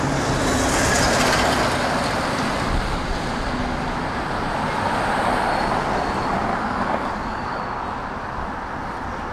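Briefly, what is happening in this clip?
Busy city street traffic: vehicles passing in a steady wash of engine and tyre noise.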